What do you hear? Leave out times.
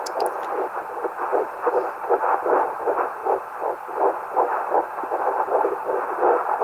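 Hi-bebe (Bistos) handheld fetal Doppler's speaker playing a fetal heartbeat of about 160 beats per minute at 10 weeks 6 days of pregnancy.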